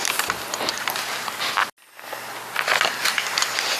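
Handling noise from a handheld camera being carried about: scattered clicks, rustles and crackles. It is broken by a moment of dead silence just before halfway, where the recording cuts.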